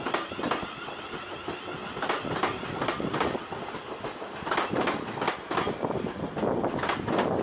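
Class 350/4 Desiro electric multiple-unit train rolling past, its wheels clicking over the track joints in quick pairs and groups over a steady rumble of rolling noise. It grows louder near the end.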